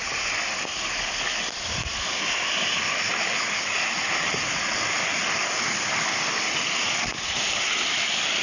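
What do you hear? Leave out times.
Water falling down a stepped stone cascade into a pool, a steady rushing splash, with a few faint clicks.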